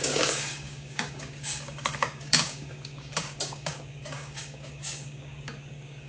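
Chopsticks and a spoon clicking against a ceramic soup bowl as noodle soup is eaten: a scatter of light clicks and taps, busiest in the first half, one sharper tap about two and a half seconds in.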